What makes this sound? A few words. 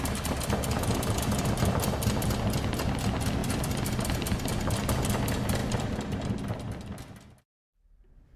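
audience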